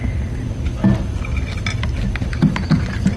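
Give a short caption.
A cat nosing a hollow plastic treat-dispensing ball around a glass dish while eating kibble: scattered light clinks and knocks of ball and kibble against the glass.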